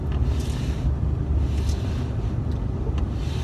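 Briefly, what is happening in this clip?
Steady low rumble of a car idling, heard inside the cabin, with faint rubbing as a metal-cased hard drive is handled right at the microphone.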